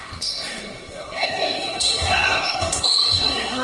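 A basketball bouncing on a gym's hardwood floor, with voices calling out and the big hall's echo. A couple of short high squeaks can be heard over it.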